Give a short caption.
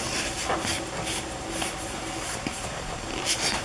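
Pokémon trading cards being handled by hand, spread and shuffled through to reorder them: soft rustling of card stock.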